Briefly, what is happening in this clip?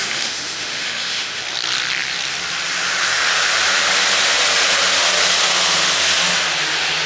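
Solo sand-track racing motorcycles running hard around the oval, their single-cylinder engines making a loud, high, buzzing note that rises and fades as they pass.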